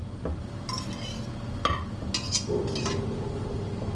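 Kitchen utensils clinking and knocking against dishes and a pan, several separate sharp clinks with a brief ring, over a steady low hum.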